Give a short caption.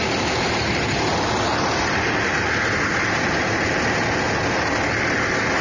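Fire engine's diesel engine running steadily, heard up close alongside the truck.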